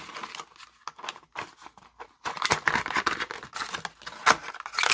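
A thin plastic packaging tray and card insert being handled: irregular rustling, crinkling and clicks, busier in the second half, with a sharper click about four and a half seconds in.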